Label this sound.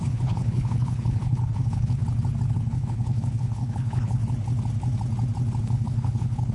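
truck engine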